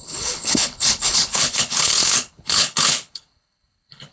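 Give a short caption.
Cordless drill-driver running in short trigger bursts, driving screws into a transmission case: a stretch of quick stuttering pulses.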